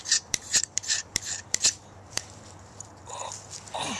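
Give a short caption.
Knife blade scraping shavings off a magnesium fire-starter block: runs of quick, short scraping strokes, broken by a few brief pauses.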